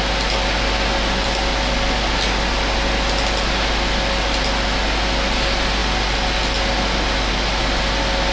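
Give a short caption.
Occasional computer mouse clicks over a steady low hiss and hum.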